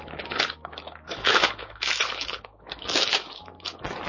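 Thin clear plastic bag of a plastic model kit crinkling in irregular bursts as it is opened and a parts runner is worked out of it.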